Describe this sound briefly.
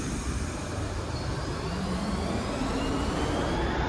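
R68 subway train pulling out of the terminal station. Its traction motors whine, rising steadily in pitch as it picks up speed, over the rumble of wheels on the rails.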